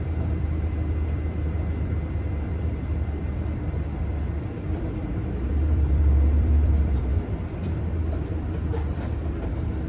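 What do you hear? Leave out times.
Solaris city bus driving, heard from inside the front of the cabin: a steady low engine drone with road noise.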